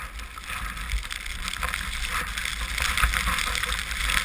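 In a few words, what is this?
skis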